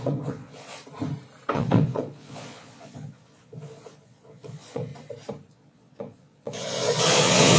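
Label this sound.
drill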